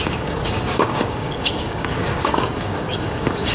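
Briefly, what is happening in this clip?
Tennis ball struck with a racket and bouncing on a hard court in a baseline rally: a steady series of sharp hits.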